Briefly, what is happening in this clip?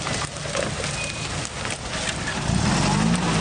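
UAZ-469 off-roader's engine revving up and down several times as it crawls through a thicket, with twigs and branches cracking and snapping under the tyres and against the body.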